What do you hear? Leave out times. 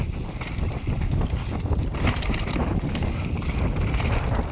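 Wind rushing over the microphone of a camera on a mountain bike riding fast down a rough dirt trail. Frequent short clicks and knocks come from the bike and tyres on the loose, rocky ground.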